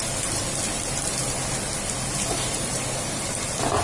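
Chopped green beans, carrot, garlic and ginger sizzling in hot oil in a non-stick frying pan: a steady, light crackling hiss.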